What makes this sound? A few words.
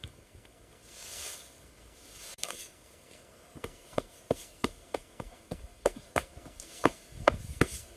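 digging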